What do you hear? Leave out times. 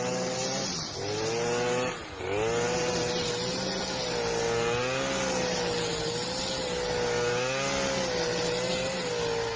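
Stihl brush cutter's two-stroke engine running at high revs while cutting long grass.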